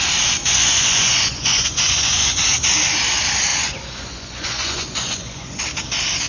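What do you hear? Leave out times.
Aerosol spray paint can spraying a black paint-and-primer base coat onto a wooden pole.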